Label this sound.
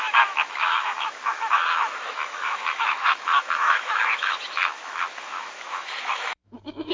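animal calls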